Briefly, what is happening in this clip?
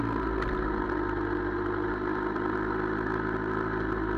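Motorcycle engine idling close by with a steady, even note.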